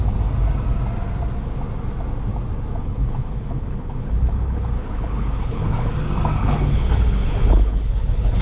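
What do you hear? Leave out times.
Steady low rumble of a car's engine and tyres heard from inside the cabin while it is driven.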